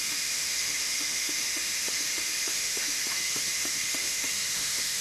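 Steady background hiss, with soft quick taps a few times a second as a spice shaker of dried oregano is shaken over a raw chicken.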